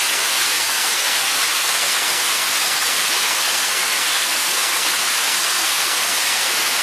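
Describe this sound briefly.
Waterfall rushing.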